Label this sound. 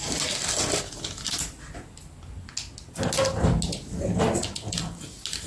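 knife cutting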